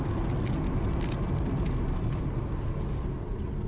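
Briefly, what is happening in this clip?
Car on the road.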